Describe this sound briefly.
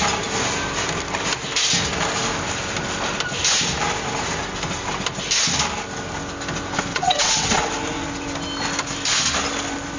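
Automatic multihead pouch packing machine running.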